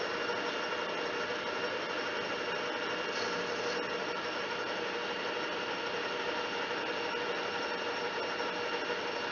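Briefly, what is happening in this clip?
Metal lathe spindle running steadily with a gear whine while a single-point tool cuts a 2 1/4-inch cold-rolled steel bar, the cut adding a steady scraping hiss.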